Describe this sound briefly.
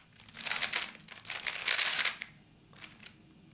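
Gan 11 M Pro speedcube being turned at speed.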